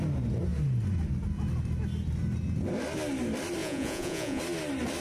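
Superbike engine revved loud, its pitch falling back over the first second or so. From about three seconds in the throttle is blipped over and over, the pitch rising and falling about twice a second.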